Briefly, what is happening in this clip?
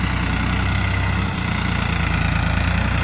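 New Holland 3630 tractor's three-cylinder diesel engine running steadily while pulling a trolley loaded with soil.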